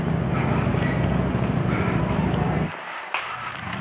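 Street ambience: a steady low rumble that drops off suddenly about three seconds in, followed by a single click.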